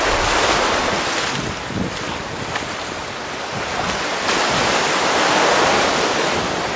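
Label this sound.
ocean waves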